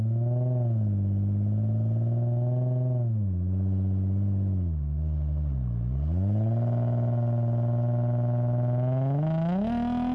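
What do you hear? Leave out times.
Lexus IS350's 3.5-litre V6 heard at the tailpipe through an HKS Hi Power cat-back exhaust and Invidia mid-pipe while driving. The revs rise and fall a few times.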